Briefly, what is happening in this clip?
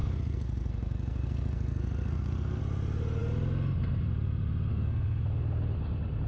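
Harley-Davidson Iron 883's air-cooled V-twin engine running as the motorcycle is ridden.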